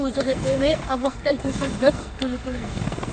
Quai de Rouen, Roubaix, France - Un couple de cyclistes
Interview d'un couple de cyclistes